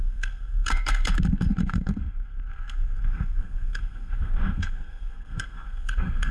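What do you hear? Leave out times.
Paintball markers firing.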